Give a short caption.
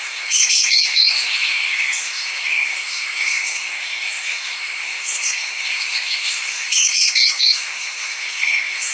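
Black-capped chickadee calling.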